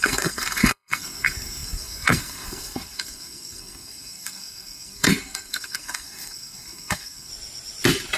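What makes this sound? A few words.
digging tool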